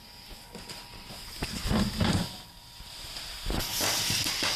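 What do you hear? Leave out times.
Handling noises from an HP 410 ink tank printer being unpacked: a sharp knock.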